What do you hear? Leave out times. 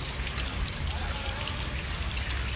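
Water trickling and splashing in a stone garden fountain, a continuous even wash of water noise over a steady low rumble.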